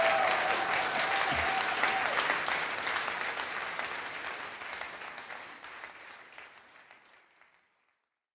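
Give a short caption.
Audience applauding a live band.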